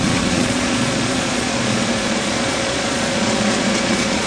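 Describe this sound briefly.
Steady whirring running noise of an industrial machine.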